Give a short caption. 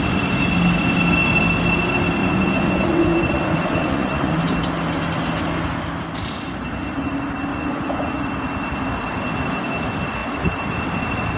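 Thameslink Class 700 electric multiple unit running alongside the platform: a steady rumble with a constant high whine from its electric equipment.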